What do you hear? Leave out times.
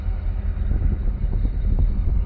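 Wind buffeting the microphone, heard as a steady, heavy low rumble.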